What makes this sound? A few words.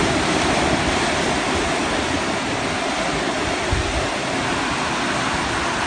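ocean waves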